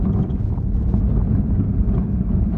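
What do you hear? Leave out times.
Engine and road noise of a safari pickup truck, heard from inside the cab as it drives along a rough bush track.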